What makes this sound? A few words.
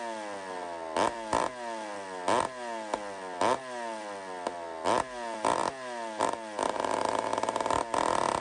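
chainsaw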